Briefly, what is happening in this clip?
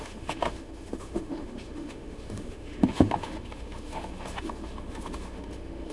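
Hands handling a stack of football trading cards and their packaging: scattered small clicks and rustles.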